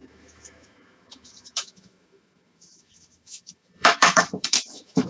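Sports cards and their packaging handled on a table: a single click about a second in, then a quick run of loud, sharp crackles and taps near the end.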